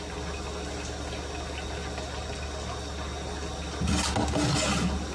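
A metal spoon scooping edamame beans from a stainless mesh strainer, with a quick run of clinks and scrapes about three and a half seconds in and one more clink shortly after. A steady hiss and low hum sit under it throughout.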